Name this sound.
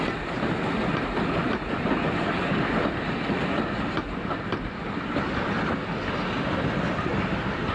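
steam train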